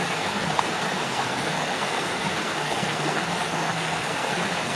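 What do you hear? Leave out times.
Steady rush of a waterfall pouring into a river pool.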